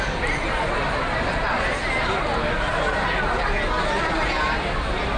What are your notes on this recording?
Packed with people on the roads to protest government, Walking through the site in protest, People cheering, Nearby streets are packed with all the people participating in the protest, The number of people participating in protests over fifty, Binaural recordings, Sony PCM D100 + Soundman OKM II